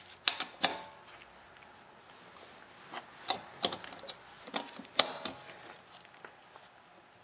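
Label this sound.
socket wrench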